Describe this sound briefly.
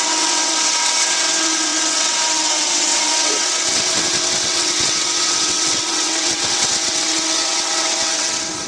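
XTURISMO hoverbike's propellers running in a hover: a steady whine of several tones over a broad rushing hiss.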